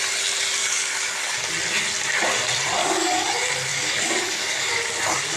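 Water poured from a steel cup into a hot pan of frying onion-tomato masala, sizzling steadily as it is stirred in with a wooden spatula.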